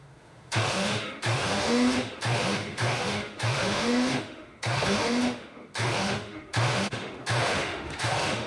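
Electric hoist jogged in short bursts, about twice a second, each burst starting with a rising whine, as it lifts an engine block on chains out of a homemade hot tank.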